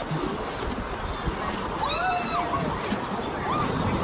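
Steady rushing of water at the bottom of a waterslide, with a short, high-pitched cry from a voice about two seconds in and a brief, higher call near the end.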